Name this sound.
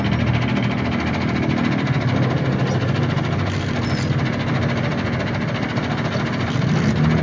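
engine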